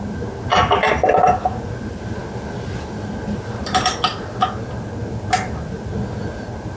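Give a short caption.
Sparse light clicks and taps of metal engine parts being handled during teardown of a Honda GX160 engine.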